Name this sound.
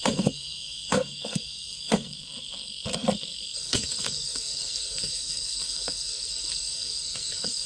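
chopping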